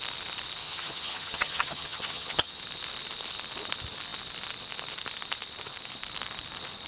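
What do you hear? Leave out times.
Ferns and undergrowth burning where a lava flow reaches them: a dense, continuous crackling and popping of burning vegetation over a steady hiss. A steady high whine runs underneath.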